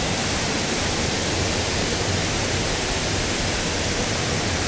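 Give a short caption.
A large waterfall in heavy winter flow and the fast stream below it: a loud, steady rush of falling and churning water that does not change.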